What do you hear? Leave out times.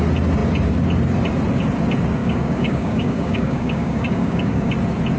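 Steady low road and engine noise inside a moving car.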